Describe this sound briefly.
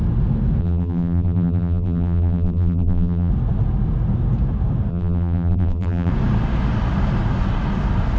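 BMW M4 Competition's twin-turbo straight-six heard from inside the cabin while driving at motorway speed, a steady low drone.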